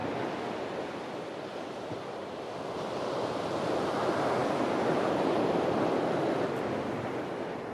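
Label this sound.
wind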